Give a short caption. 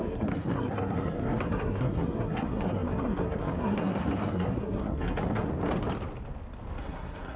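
Wind rumbling on the microphone together with tyre noise from a bicycle riding the trail, with a few sharp knocks and rattles.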